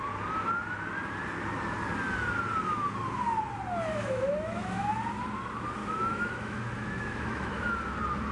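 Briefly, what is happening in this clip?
Fire truck sirens on an emergency run.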